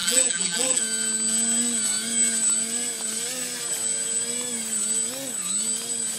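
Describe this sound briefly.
Motor and propeller of an SU-29 radio-controlled aerobatic model airplane hovering nose-up.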